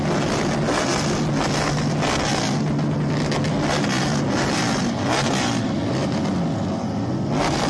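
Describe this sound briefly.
Motorcycle engine revved hard again and again.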